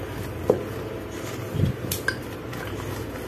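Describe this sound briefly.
Wooden rolling pin rolled over a taro leaf on a wooden cutting board: faint rubbing.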